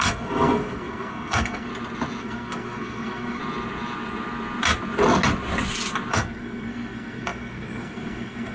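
Sharp metallic clicks and knocks, about five of them, as a steel weight mold and a lead-melting pot are handled while molten lead is poured, with brief handling noise between them over a faint steady hum.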